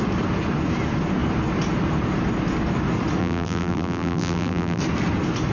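Steady low background rumble with a few faint, scattered clicks.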